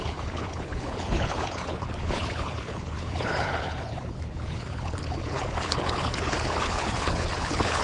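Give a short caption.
Small sea waves washing and lapping against shoreline rocks.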